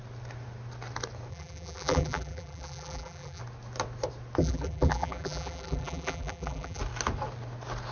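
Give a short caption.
Duct tape being pulled off the roll and torn in short rips, with taps and crinkles as it is pressed over insulation batting. The sounds come in scattered, separate bursts.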